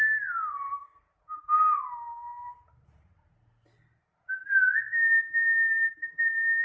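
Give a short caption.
A person whistling a slow tune by mouth.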